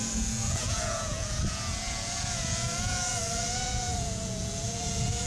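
5-inch FPV racing quadcopter's brushless motors and propellers whining in flight, the pitch wavering up and down as the throttle changes, over a low rumble.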